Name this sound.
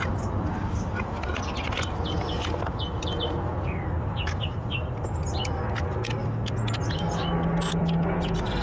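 power drill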